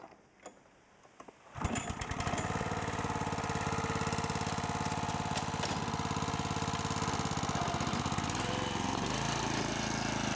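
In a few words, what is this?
tractor engine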